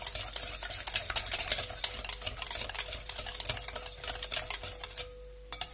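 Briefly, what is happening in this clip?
A wire whisk beating egg and sugar in a glass bowl.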